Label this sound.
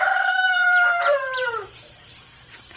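rooster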